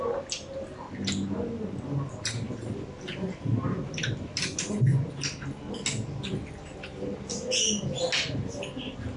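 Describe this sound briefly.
Close-up eating sounds of children chewing fried chicken and spaghetti: scattered wet mouth clicks, smacks and crackles.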